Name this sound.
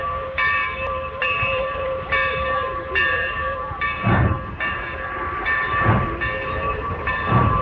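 train bell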